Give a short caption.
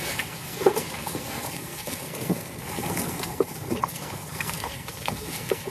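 Fishing net being hauled into a small boat by its rope: irregular knocks and thumps against the hull over a steady low wash of wind and water.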